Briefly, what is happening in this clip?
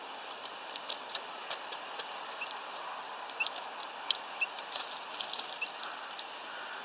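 Irregular sharp clicks and taps of Eurasian bullfinches at a sunflower-seed feeder, beaks working the seeds and husks and feet on the wooden perch.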